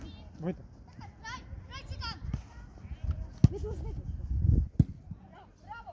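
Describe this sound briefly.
Outdoor football ambience: scattered distant shouts and calls from players and spectators, with a few sharp thuds of the ball being kicked, over a low rumble of wind on the microphone.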